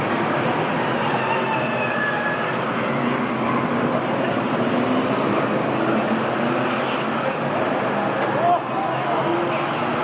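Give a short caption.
A pack of Formula 1 stock car engines running steadily around an oval track, their pitches rising and falling as the cars pass.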